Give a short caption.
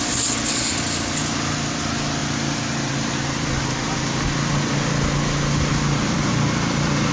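A steady engine hum, like a motor vehicle idling.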